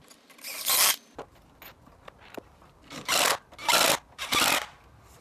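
Cordless drill driving 70 mm wood screws through a 3x2 timber batten into the bench-top boards, in short bursts: one about half a second in, three close together past the middle, and a brief one at the end.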